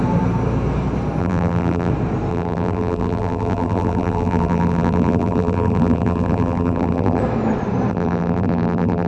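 Inside the passenger cabin of a Solaris Urbino 18 III articulated city bus: its diesel engine and drivetrain run steadily as the bus drives along. The deep rumble eases off about eight seconds in.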